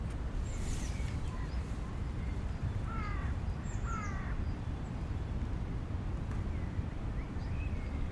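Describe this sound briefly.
Woodland birds calling faintly over a steady low background rumble: two pairs of short downward-sliding calls, and scattered high, thin chirps.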